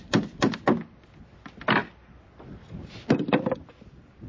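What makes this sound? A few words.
hammer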